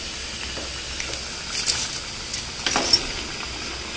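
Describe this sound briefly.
Fried dal vadas being set down one by one on a paper towel over a plastic plate: faint, scattered soft taps and paper rustles at irregular times over a low background hiss.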